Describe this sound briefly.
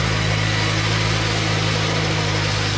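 A John Deere 318 garden tractor's engine runs steadily while its front-mounted snowblower works through heavy wet snow.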